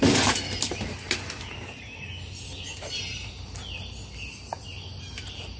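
Plastic mailer bag and cardboard box handled and pulled open: a loud crinkling rip just after the start, a couple of sharp clicks, then quieter crackling of the packaging.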